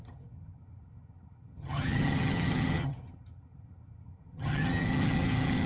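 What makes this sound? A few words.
sewing machine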